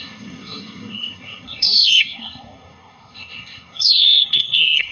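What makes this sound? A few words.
magpie-robin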